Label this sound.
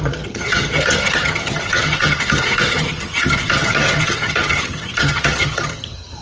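spoon stirring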